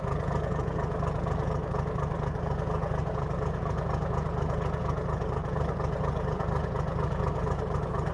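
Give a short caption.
Yamaha DY34 boat's inboard engine being started at the helm.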